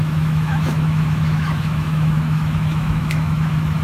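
Steady low machine hum, most likely the blower that keeps the air-supported dome inflated, running constantly. A faint click about three seconds in.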